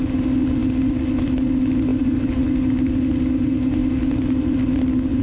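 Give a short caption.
Electric motor and propeller of an RMRC Strix Strato-Surfer FPV wing giving a steady drone in cruising flight, heard from the camera mounted on the airframe, with wind rushing underneath.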